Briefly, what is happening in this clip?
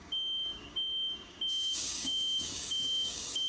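Commuter train's door-closing warning.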